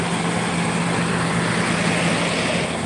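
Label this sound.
combine harvester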